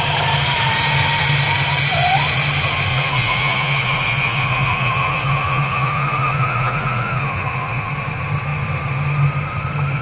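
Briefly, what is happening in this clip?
Small electric motors and geared drivetrains of scale RC crawler trucks whining as they drive over gravel, the whine wandering up and down in pitch with the throttle over a steady low hum.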